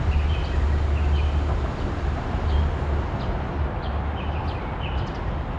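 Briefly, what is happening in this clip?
Birds chirping in short, scattered calls over a steady low rumble and outdoor hiss.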